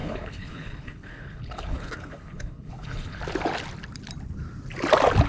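Water sloshing and splashing around a kayak, with small knocks, and a louder splash a little over four and a half seconds in.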